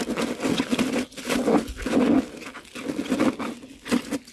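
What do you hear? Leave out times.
Thin plastic bag crinkling and rustling in irregular bursts as it is pressed over the mouth of a glazed earthenware jar and tied down to seal it.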